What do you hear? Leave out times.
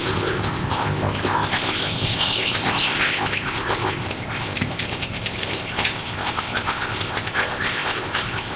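Italian Spinone dogs wading through a shallow stream, their paws splashing in the running water, which trickles throughout.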